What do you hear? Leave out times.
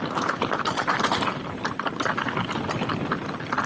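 Mountain bike riding over a rough, rocky trail: a constant rattle and crunch of tyres and bike parts over stones, swelling louder in stretches.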